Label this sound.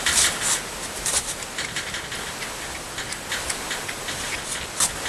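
horse hooves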